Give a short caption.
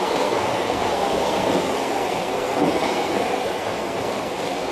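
Sea waves washing against the breakwater's tetrapods and rocks, a steady rushing that swells and eases.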